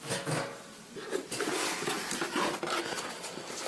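A cardboard box being opened by hand: the lid flap scraping and rustling, with small clicks and knocks of handling.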